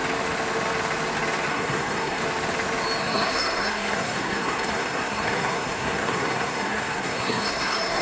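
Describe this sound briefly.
Hattersley warping machine in a textile mill running steadily: an even mechanical clatter and hiss with a constant whine.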